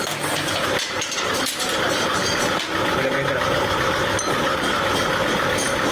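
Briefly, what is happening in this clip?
Workshop machinery running steadily, with scattered sharp metallic clicks and clinks from small steel brake-shoe parts being handled.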